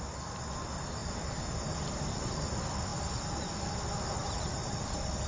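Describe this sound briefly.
Insects chirring steadily in a steady high-pitched drone, over a low rumble.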